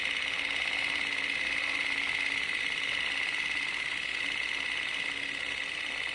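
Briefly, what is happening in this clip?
Film projector running: a steady, fairly high mechanical whir.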